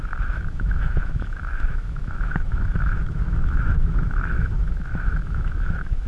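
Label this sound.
footsteps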